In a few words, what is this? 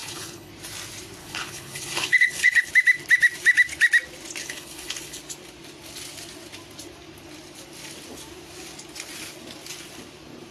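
whistle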